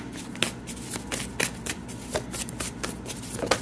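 A tarot deck being shuffled by hand: a run of irregular card clicks and flicks, roughly three a second.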